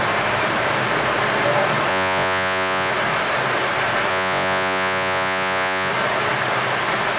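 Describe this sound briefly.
Hot air rework station blowing a steady, even hiss of air from its handpiece onto a mobile phone circuit board.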